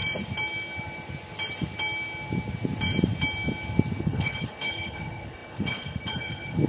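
Railway level crossing warning bell ringing in pairs of strokes about every second and a half, signalling that a train is approaching. A low rumble swells near the start and again near the end.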